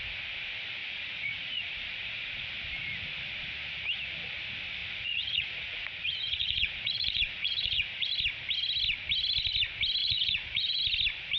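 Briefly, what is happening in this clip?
Bald eagle eaglet's high-pitched food-begging calls.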